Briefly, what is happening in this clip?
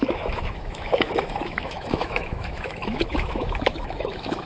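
Water splashing and trickling close by, with many small irregular splashes and clicks.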